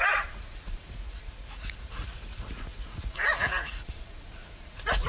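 Carolina dogs giving short play barks and yips as they chase each other: a sharp bark right at the start, the loudest, another call about three and a half seconds in, and a quick string of barks near the end.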